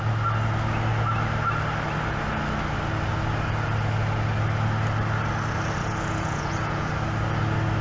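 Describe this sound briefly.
Steady low rumbling background noise.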